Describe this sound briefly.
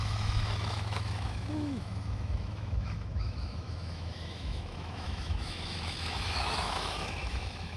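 Small brushless RC truggy with a 2845 brushless motor driving on asphalt.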